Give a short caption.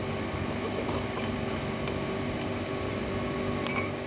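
Steady electrical hum of a running appliance, holding several even tones. A handful of short knocks break in.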